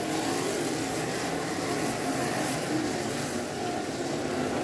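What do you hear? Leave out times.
A field of 360 sprint cars racing, their V8 engines loud and continuous, the pitch rising and falling as the cars pass and go through the turns.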